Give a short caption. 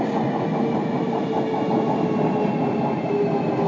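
Inside a JR Kyushu 305 series electric train's motor car: a steady running rumble with regular wheel clicks over rail joints.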